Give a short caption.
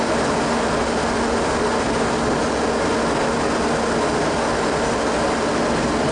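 Ex-JNR KiHa 30-series diesel railcar running, heard inside its cab: a steady engine hum under loud rolling noise as it runs into a station.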